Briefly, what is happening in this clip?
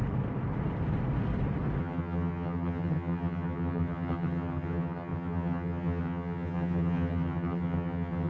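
Steady road and engine noise inside a car cabin cruising on a highway.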